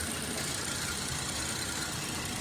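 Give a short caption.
Holden Statesman 3.6-litre V6 engine idling steadily, heard with the bonnet open.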